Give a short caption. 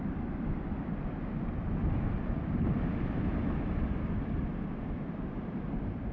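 Steady wind rumbling on the microphone over the rush of the sea at the reef, mostly deep.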